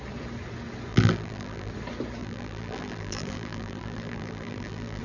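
Kitchen cooking sounds at the stove: a single dull knock about a second in, then a few faint light clicks, over a steady low hum.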